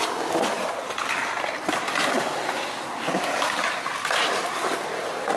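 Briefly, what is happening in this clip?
An old city bike with a rear rack and fenders rolling over a concrete skatepark. Its tyres hiss steadily, broken by repeated sharp knocks and rattles from the frame as it runs over the ramps.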